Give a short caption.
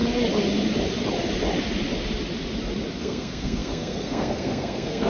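Wind buffeting the microphone as a steady low rumble, with faint distant voices.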